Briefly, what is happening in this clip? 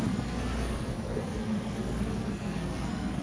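Blizzard wind blowing hard against the microphone: a loud, steady low rumble.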